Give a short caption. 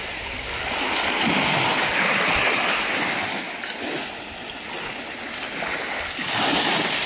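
Small waves breaking and washing up a sandy beach.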